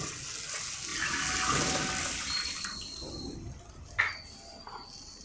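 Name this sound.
pouring water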